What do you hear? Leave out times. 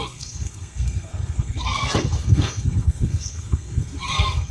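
A few short animal calls, about five in all.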